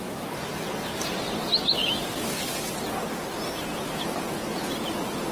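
Steady outdoor background hiss with a few short, high bird chirps: a quick loud pair about a second in, then several fainter ones.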